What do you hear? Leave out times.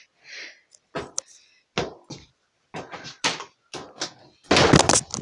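A large light ball being kicked up, a string of short knocks.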